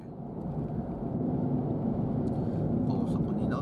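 Steady road and engine noise of a car at speed, heard inside the cabin, with a faint voice in the last second.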